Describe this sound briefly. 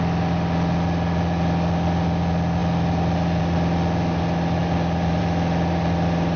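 Piper PA-28-161 Warrior's four-cylinder Lycoming engine and propeller droning steadily in flight, heard from inside the cockpit.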